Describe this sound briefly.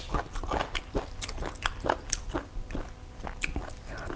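Close-up mouth sounds of someone eating a salted cà xỉu (lingula) salad: many quick, crisp crunches and chewing.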